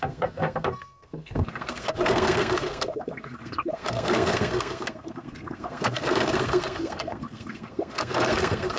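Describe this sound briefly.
Small outboard motor being pull-started over and over: a run of rope pulls, each a short whirring crank.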